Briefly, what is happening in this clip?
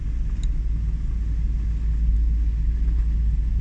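Steady low rumble inside a Boeing 777's cabin as the airliner taxis on the ground, its engines running at taxi power.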